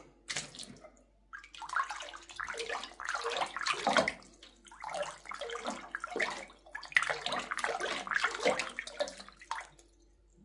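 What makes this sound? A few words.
water splashing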